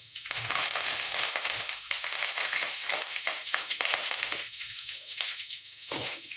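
Fresh curry leaves sizzling and crackling in hot oil in a steel kadai with chopped green chillies and cumin seeds, as the water in them boils off. The sizzle is strongest at first and eases somewhat after about four and a half seconds.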